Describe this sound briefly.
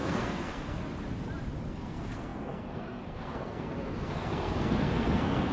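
Atlantic surf breaking on the shore and washing foaming water up over the sand, swelling and ebbing with each wave.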